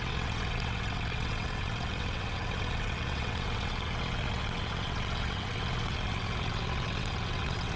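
Sonalika DI-35 tractor's diesel engine running steadily at full throttle under load, pulling an 8x8 disc harrow through the soil.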